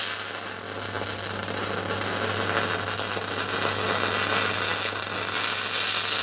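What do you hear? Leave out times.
MIG/MAG welding arc from a Migomat 3000T welder, crackling and spitting steadily as a bead is run along a steel seam.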